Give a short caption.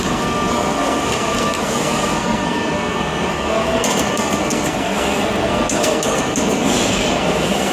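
Traversing thermal transfer overprinter on a packaging line running: steady machine noise with a few steady whining tones and frequent short clicks as the print carriage moves and prints.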